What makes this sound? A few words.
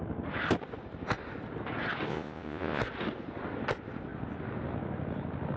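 rotary cannon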